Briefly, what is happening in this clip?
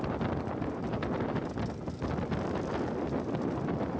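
Wind rushing hard across the microphone aboard a moving boat: a loud, steady roar of wind buffeting with no clear engine note above it.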